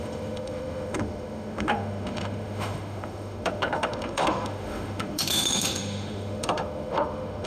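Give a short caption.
A cordless power tool run in short bursts, several times, to tighten the bolts of a new front lower control arm, with clicks and clanks of tools on the metal between bursts.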